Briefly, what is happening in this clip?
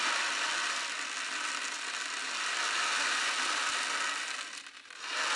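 Ocean drum tilted slowly back and forth, its beads rolling across the drumhead in a soft, wave-like hiss.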